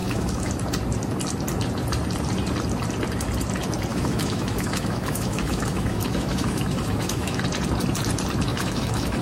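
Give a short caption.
Thick tomato and beef sauce with spaghetti simmering in a pot, with small bubbles popping and gurgling.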